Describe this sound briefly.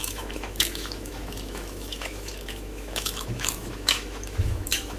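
Close-up wet chewing and lip-smacking of a person eating chicken pulao by hand.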